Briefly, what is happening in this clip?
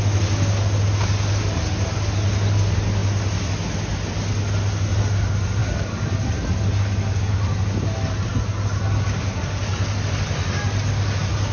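Motorboat engine running steadily under way, a constant low hum beneath a wash of wind and water noise.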